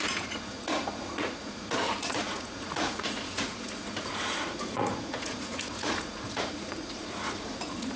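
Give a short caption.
Scattered light taps and clicks of utensils against a glass bowl.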